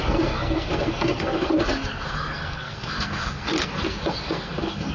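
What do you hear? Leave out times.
Screws being taken out of an old amplifier's sheet-metal case with a screwdriver.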